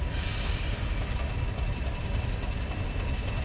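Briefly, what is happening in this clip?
Class 31 diesel locomotive running as it moves off.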